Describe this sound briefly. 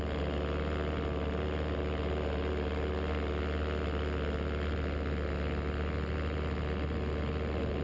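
Paramotor engine and propeller running steadily in flight, close to the microphone.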